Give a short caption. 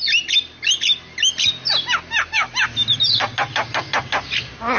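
Javan myna singing a fast, varied chatter of whistles and clicks.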